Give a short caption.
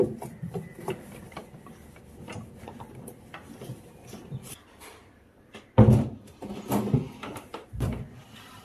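A cloth rubbing and wiping over the plastic casing of a microwave oven, with a few light taps.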